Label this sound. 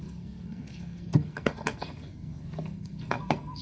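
cable handling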